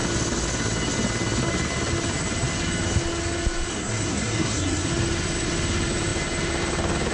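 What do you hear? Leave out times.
Ultrasport 496 light helicopter hovering low overhead: its engine and main rotor make a loud, steady drone that holds an even pitch throughout.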